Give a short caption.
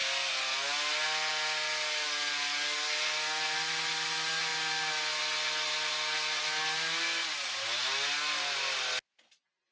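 Husqvarna two-stroke chainsaw cutting into a log, its engine pitch dipping and recovering as it is pushed through the wood.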